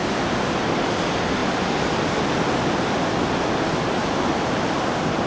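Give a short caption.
Ocean surf washing onto the beach: a steady, even rushing noise.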